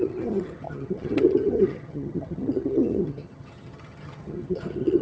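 Homing pigeon cooing in four low phrases, each sliding down in pitch, with a pause of about a second and a half before the last. This is the courtship cooing of a pigeon cock paired with a hen.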